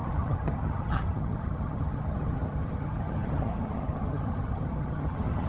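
Steady low rumble of a car driving at highway speed, heard from inside the cabin: tyre and road noise with the engine underneath. A brief click comes about a second in.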